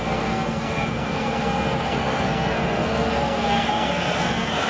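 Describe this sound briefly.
The 2018 Bobcat T870 tracked skid steer's 100 hp four-cylinder Kubota diesel engine running steadily.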